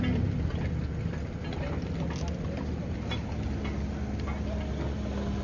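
Heavy truck's diesel engine idling steadily, with a few short clicks and knocks over it.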